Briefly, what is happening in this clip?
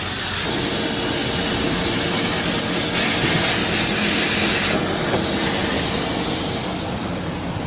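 Steady whooshing motor noise from a running machine such as a vacuum or blower.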